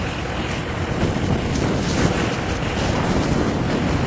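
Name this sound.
horn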